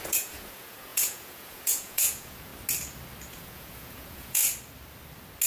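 Maxace Covenant 2.0 balisong butterfly knife being flipped by hand: about seven sharp clicks at irregular intervals as the handles swing and strike.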